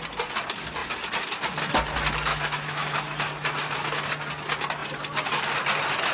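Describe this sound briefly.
Automatic aluminium can baler at work.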